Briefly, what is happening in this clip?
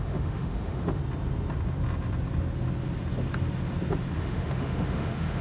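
Inside a car driving on a wet road in rain: steady low rumble of the engine and tyres.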